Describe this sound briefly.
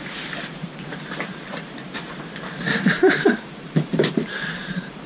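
Handling noise: rustling.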